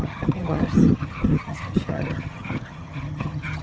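A dog whimpering and yipping, ending in a run of short, high cries.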